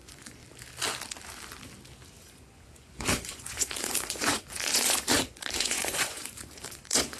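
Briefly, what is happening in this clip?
Hands squeezing and kneading thick glossy slime, giving irregular sticky clicks and crackles, with short pauses between handfuls.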